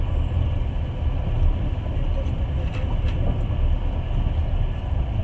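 Passenger train running along the track, heard from inside the carriage: a steady low rumble, with a couple of faint clicks a little past the middle.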